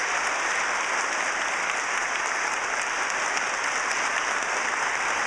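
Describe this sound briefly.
Audience applauding steadily.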